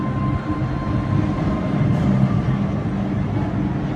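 Roller coaster train rumbling steadily along its steel track, swelling slightly about two seconds in.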